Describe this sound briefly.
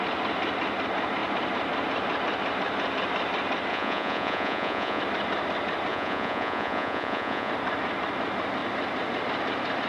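Diesel freight locomotive engine running steadily as it pulls a train slowly past.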